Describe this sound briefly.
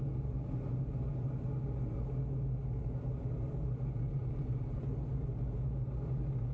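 BMW motorcycle engine running steadily at an even cruising speed.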